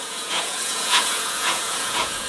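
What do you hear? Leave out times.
Steam locomotive pulling away, heard from a carriage further back: sharp exhaust beats come faster and closer together as it gathers speed, over a steady hiss of steam.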